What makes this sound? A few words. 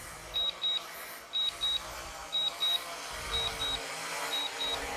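drone controller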